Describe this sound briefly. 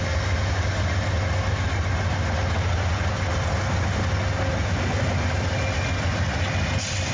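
Amtrak Empire Builder's two GE Genesis diesel-electric locomotives working under load as they pull the train across a steel railway bridge: a steady low engine rumble with a faint steady whine.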